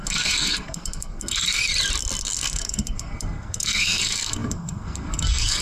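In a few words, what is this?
fishing reel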